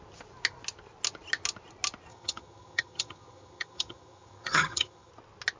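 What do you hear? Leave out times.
Metal sealant gun loaded with a Gripfill cartridge clicking and rattling as it is worked by hand: a string of irregular sharp clicks.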